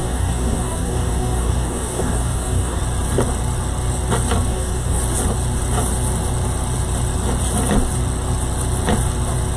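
Steady low electrical hum, with a few faint taps and rustles now and then as wreath materials are handled.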